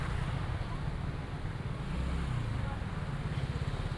Nantian Market, East Dist., Chiayi City - Stock market
In the Stock market, The whole is finishing the goods ready to rest, Traffic sound